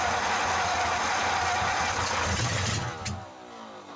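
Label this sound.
car engine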